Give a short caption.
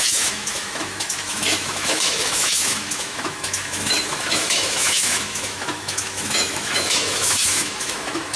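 Rotary premade-pouch packing machine running.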